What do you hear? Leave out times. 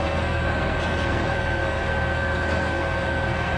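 Fendt 211P vineyard tractor's diesel engine running steadily while it pulls a Spedo Dual weeder with powered discs through the vine rows.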